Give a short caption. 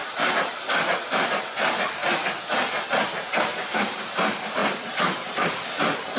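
Steam locomotive B12 4-6-0 No. 8572 getting under way.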